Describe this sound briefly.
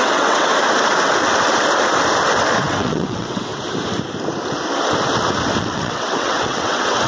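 A small forest stream rushing and splashing over rocks and fallen logs.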